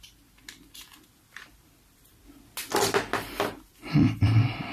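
Handling noise from a plastic laptop battery pack and wire leads with crocodile clips: a few faint clicks, then a louder flurry of clicking and rustling about three seconds in and another about four seconds in.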